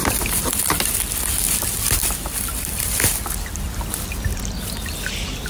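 Ostrich fern fiddleheads being picked from a clump among dry dead fronds: a crackling rustle with a few sharp snaps. The loudest snap comes right at the start, with others about two and three seconds in.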